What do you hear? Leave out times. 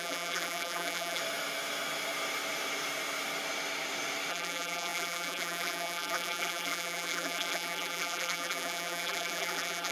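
Handheld craft heat gun running steadily to dry Mod Podge glue on a decoupaged napkin: a constant blowing whir with a steady whine in it.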